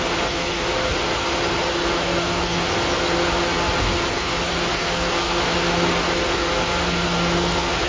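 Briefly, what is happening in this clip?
Steady electrical hum of a subway train standing at the platform.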